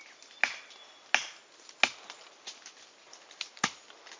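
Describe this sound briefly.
Tree branches being chopped with a blade.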